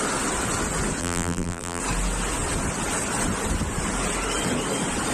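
Floodwater rushing as a steady, loud wash of noise, with wind buffeting the microphone.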